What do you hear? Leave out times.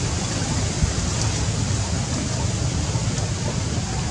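A steady, even hiss of outdoor background noise with a flickering low rumble underneath and a few faint ticks; no distinct animal calls.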